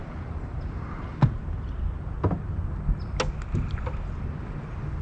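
Crappie knocking against the boat a few times as it is swung aboard on the line, the loudest knock about one and a half seconds in. A steady low rumble of wind on the microphone underneath.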